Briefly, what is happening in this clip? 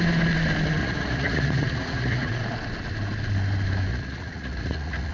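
Racing kart engine heard onboard.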